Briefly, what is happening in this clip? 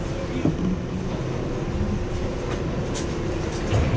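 R62A subway train running along the track: a steady rumble of wheels and motors with a few sharp clicks.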